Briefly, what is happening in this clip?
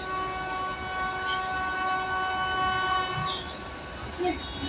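Electric locomotive's horn sounding two long steady blasts.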